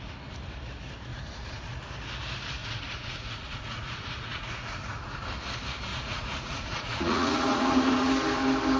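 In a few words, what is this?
steam locomotive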